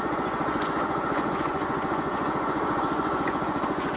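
Daelim Witty 100 small scooter's engine running steadily at a low, even speed, a rapid steady putter.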